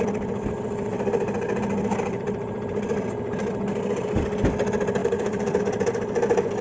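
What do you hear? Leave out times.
Scroll saw running steadily, its reciprocating blade cutting through a quarter-inch wood board.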